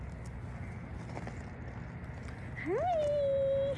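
A single high-pitched vocal call about three seconds in: the voice slides quickly upward, then holds one high note for about a second before stopping, over a steady low outdoor rumble.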